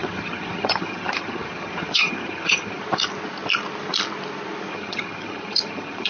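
Chewing a mouthful of food, with short wet mouth smacks about twice a second, thinning to a few scattered ones near the end.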